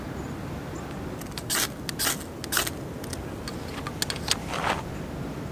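Hands handling a paper fire-starter bag and a fire plug on split firewood: three quick crinkling scrapes about two seconds in, a few light clicks, then a longer scrape near five seconds.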